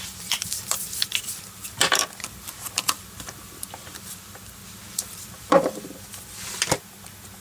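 Scattered sharp clicks and taps from a glue stick and small paper cut-outs being handled and pressed onto a sheet of paper, about half a dozen in all, the loudest about five and a half seconds in.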